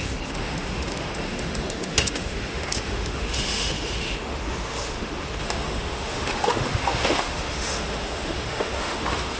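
Steady rushing of a shallow river flowing over riffles, with a few light clicks.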